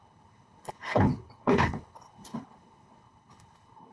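A screwdriver thrown no-spin strikes a wooden target board with a loud knock, and a second knock follows about half a second later, then a few faint ticks.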